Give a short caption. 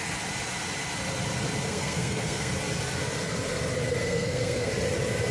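Homemade propane crucible furnace running, a used hair dryer blowing air into its burner: a steady rush of air and burner flame with a high whine.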